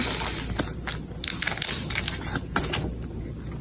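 Yu-Gi-Oh trading cards being handled and flipped through by hand: faint, irregular clicks and rustles as the cards slide over one another.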